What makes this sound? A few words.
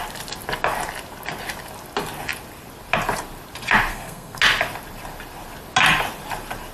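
spatula stirring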